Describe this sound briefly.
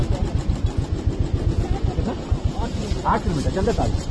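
Royal Enfield Bullet's single-cylinder engine running under way.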